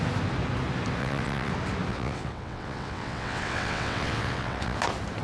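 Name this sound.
ambient noise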